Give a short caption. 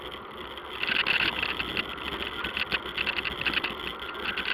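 Bicycle ride over rough, cracked paving: a steady rolling noise with the bike rattling and clicking over the bumps.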